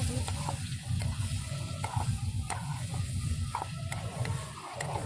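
Small fish frying in oil in an aluminium kadhai, sizzling steadily, while a flat metal spatula stirs and turns them, with irregular sharp clicks and scrapes of the spatula against the pan. A low rumble runs underneath.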